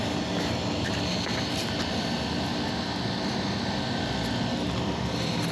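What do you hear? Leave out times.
Steady rush of flowing river water.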